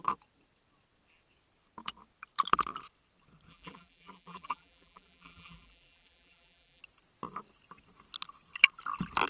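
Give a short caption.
Underwater sound through a dive camera's housing.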